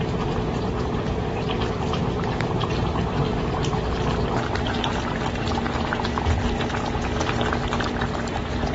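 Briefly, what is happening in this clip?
Chicken stew in a thick tomato sauce simmering in a pot on the stove: faint bubbling and crackling, over a steady low hum.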